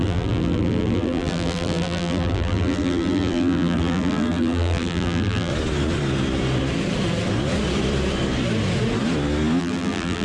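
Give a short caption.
Husqvarna FC250 single-cylinder four-stroke motocross bike ridden hard, heard onboard: the engine revs climb and drop again and again as the throttle is opened and shut through the track's straights and turns.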